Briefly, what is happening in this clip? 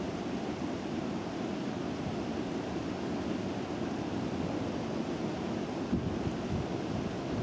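Water spilling steadily over the saw-toothed V-notch weirs of water-treatment settling basins, an even rushing.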